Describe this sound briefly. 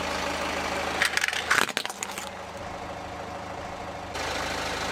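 A car engine idling as the tyre rolls slowly over small plastic toys, with several clusters of sharp cracks and crunches as the plastic breaks. The steady engine noise changes abruptly several times between short takes.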